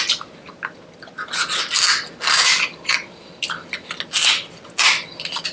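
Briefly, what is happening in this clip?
A person eating into a close microphone: chewing with irregular crunches and sharp clicks.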